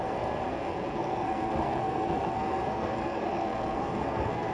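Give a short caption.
Old commercial refrigeration condensing units running: compressors and condenser fans making a steady, pretty loud hum and rush of fan air, with a constant whine in it.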